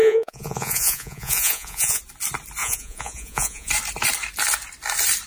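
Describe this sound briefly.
A cat crunching and chewing a crisp dried fish treat held to its mouth: a long run of sharp, rapid crunches.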